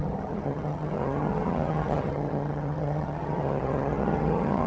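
A Jeep Grand Cherokee L's 3.6-litre V6 under full throttle from a standstill, heard from inside the cabin. The engine note climbs with revs, drops sharply at an automatic upshift about two seconds in, then climbs again.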